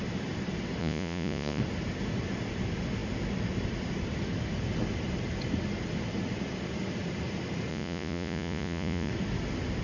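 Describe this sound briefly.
Steady wind and road noise heard from inside a moving car in a windy storm.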